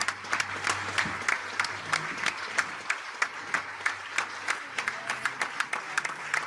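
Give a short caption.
Audience applauding at length.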